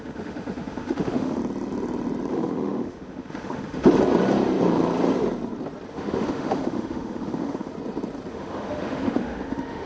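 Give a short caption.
Quad bike (ATV) engine running while riding, its note swelling and falling back as the throttle is opened and eased, in three louder stretches.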